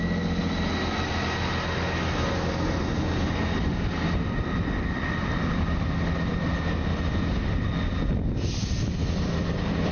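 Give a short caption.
Class 158 Super Sprinter diesel multiple unit's underfloor diesel engines working hard as the train pulls away, a steady loud drone with a faint high whine alongside.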